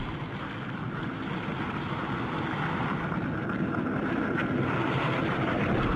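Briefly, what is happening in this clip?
Skateboard wheels rolling over pavement: a steady rushing, rumbling noise that grows gradually louder.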